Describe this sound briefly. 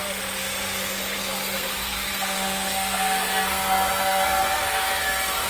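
DIY CNC router's 500 W spindle running steadily with a 4 mm single-flute carbide end mill cutting into hardwood to engrave lettering.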